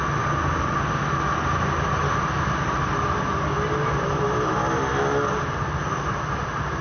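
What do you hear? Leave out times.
Steady low background rumble with a faint steady high whine.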